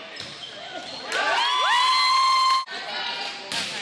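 Volleyball rally: sharp smacks of the ball being hit, about a second in and again near the end. In the middle, loud drawn-out shouts rise and then hold before cutting off suddenly.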